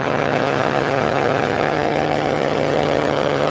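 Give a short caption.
Paramotor engine running steadily in flight, a constant even drone.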